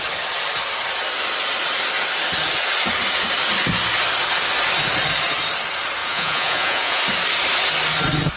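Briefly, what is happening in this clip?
A power tool working the edges of the cut faceplates.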